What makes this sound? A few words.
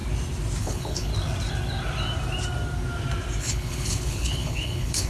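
bird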